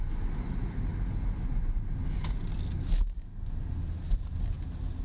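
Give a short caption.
Driving noise inside a moving car's cabin.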